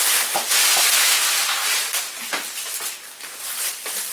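Thin plastic bag crinkling and rustling as a plush toy is worked out of it, with scattered crisp crackles, louder in the first couple of seconds and then fainter.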